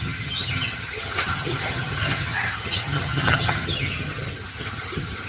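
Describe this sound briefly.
Three bursts of low rumbling, with a few sharp knocks and faint short bird chirps.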